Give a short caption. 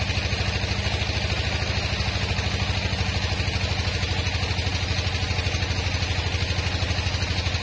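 Band sawmill running steadily, its motor giving a constant low hum while the band blade saws lengthwise through a large log, with a steady hiss from the cut.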